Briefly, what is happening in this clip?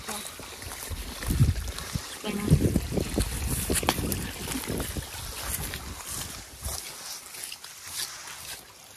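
Footsteps crunching on a wet gravel path.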